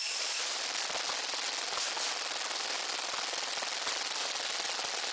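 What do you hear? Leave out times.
Small engine driving a rebar bending machine, running loudly and steadily, with a few sharper metallic knocks spread through it as steel reinforcing bars are bent on the turntable.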